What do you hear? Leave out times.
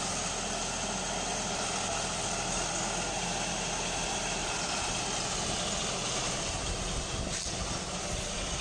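John Deere 5405 CRDI tractor engine running steadily under load, driving a Shaktiman Tusker rotary tiller that mulches banana stumps, with a few sharp clicks.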